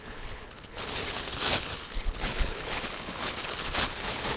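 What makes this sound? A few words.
footsteps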